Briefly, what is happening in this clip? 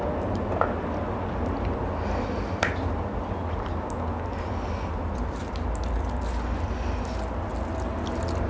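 A person chewing mouthfuls of rice and curry eaten by hand, with scattered sharp clicks over a steady low rumble.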